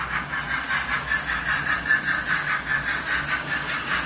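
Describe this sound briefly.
Model trains running on a model railway layout: a steady running noise with a fast, even pulse.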